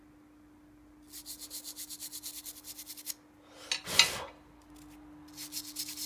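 Rapid, even scrubbing strokes on a phone's circuit board, about seven a second, in two runs: the freshly soldered SIM card slot area being cleaned so it won't short-circuit. Between the runs, about three and a half seconds in, comes one louder scrape or knock, and a faint steady hum runs underneath.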